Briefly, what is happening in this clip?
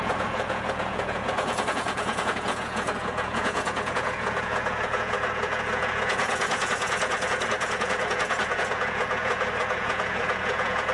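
Tractor engine running steadily, driving a home-made branch cutter through its power take-off shaft, with a fast, even ticking from the machine. Stretches of louder, hissing cutting come and go as branches are fed in and chopped into short pieces.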